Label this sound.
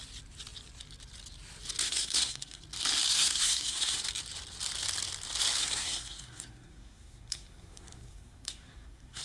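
food preparation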